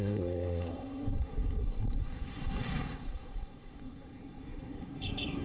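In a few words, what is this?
motorcycle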